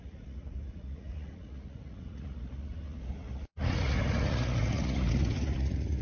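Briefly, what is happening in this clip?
Street sound in deep snow.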